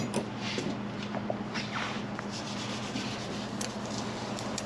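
Small metal hand tools handled in a tool-chest drawer: faint rubbing with a few small, light clicks scattered throughout, over a steady low hum.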